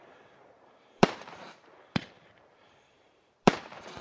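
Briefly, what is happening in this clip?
Brothers "Winner" firework cake firing shots.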